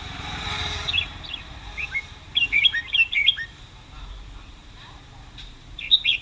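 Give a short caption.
Caged red-whiskered bulbuls singing in repeated bursts of quick, high chirping notes, with pauses between the phrases.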